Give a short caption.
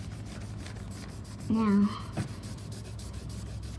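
Marker tip scratching back and forth on lined notebook paper in quick colouring strokes.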